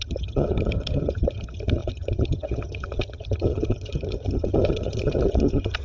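Water bubbling and gurgling in an irregular patter of small pops over a steady low hum.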